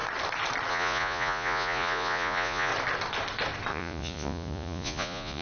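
Audience applauding, the applause dying away about two-thirds of the way through and leaving a few scattered claps and a sharp knock near the end.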